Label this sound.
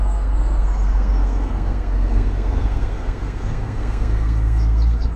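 outdoor ambience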